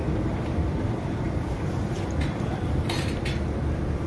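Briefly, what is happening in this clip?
Steady low roar of a large deep-frying station, with a few sharp metal clinks of a slotted skimmer and perforated trays.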